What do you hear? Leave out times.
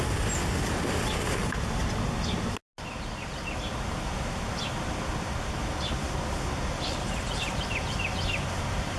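Small birds chirping and calling over and over, with short quick trills, above a steady low rumble of wind or distant traffic, and a few sharp clicks.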